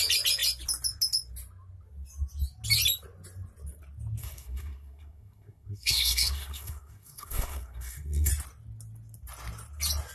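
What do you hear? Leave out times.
Lovebirds chirping in high-pitched bursts.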